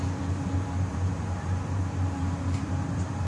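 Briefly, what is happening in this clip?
Solaris Urbino 12 III city bus's engine and drivetrain heard from inside the passenger cabin, getting louder as the bus pulls away and gathers speed.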